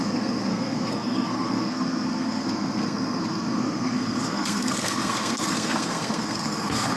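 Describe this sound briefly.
Boat motor running steadily at low speed.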